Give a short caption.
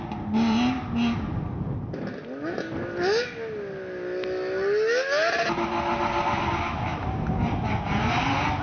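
BMW E36 3 Series rally car's engine revving up and down in short steps with wheelspin as the car is pushed free from the verge.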